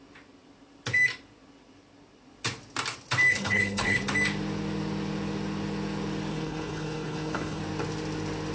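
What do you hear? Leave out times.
LG Wavedom grill microwave oven: keypad beeps and dial clicks.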